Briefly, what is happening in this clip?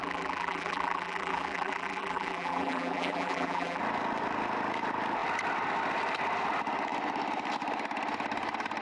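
Motorcycle engine running steadily as the bike rides along a road.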